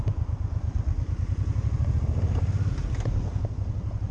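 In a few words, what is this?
motorcycle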